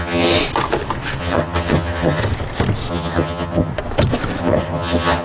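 Plastic headlight access cover in a car's wheel-arch liner being fitted by hand: scattered light clicks and taps, with one sharper click near the end as the cover snaps into place.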